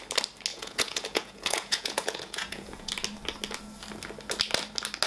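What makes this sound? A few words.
plastic wrapping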